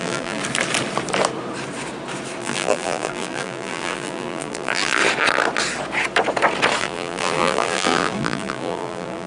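Pages of a picture book being handled and turned: scattered light paper rustles and clicks, loudest as a page turns about five and a half seconds in.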